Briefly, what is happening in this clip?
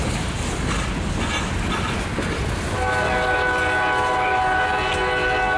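Freight cars rolling past, wheels rumbling and clattering on the rails.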